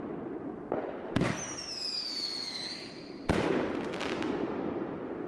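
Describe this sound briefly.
Aerial fireworks going off.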